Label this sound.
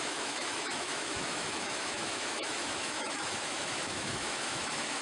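waterfall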